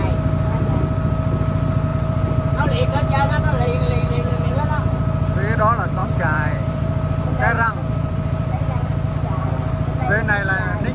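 A small river boat's engine running steadily, a constant drone with a steady whine on top, with voices talking over it at times.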